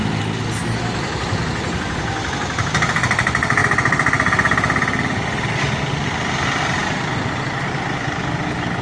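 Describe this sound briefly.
Mixed road traffic passing one vehicle after another on a hairpin bend: cars, a pickup truck and motorcycles.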